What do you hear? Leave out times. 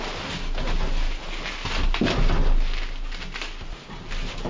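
Black sheet-metal stovepipe being worked onto a small box wood stove: irregular metal scraping and knocking as the pipe sections are pushed and twisted together.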